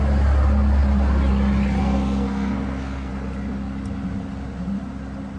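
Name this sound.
vehicle engine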